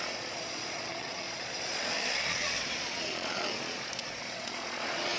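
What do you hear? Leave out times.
Suzuki Hayabusa GSX1300R inline-four engine revving up and down as the motorcycle brakes and accelerates through tight cone turns.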